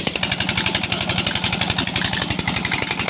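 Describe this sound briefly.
Petter-type single-cylinder stationary diesel engine running steadily with a fast, even beat while it drives a tube well pump.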